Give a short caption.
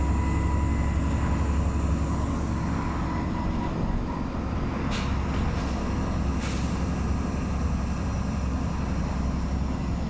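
Ride noise inside a Dennis Trident 2 double-decker bus with an Alexander Dennis Enviro400 body, heard from the upper deck while under way: a steady low engine and drivetrain drone with road noise.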